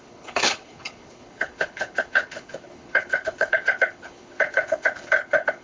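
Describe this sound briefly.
Kitchen prep sounds.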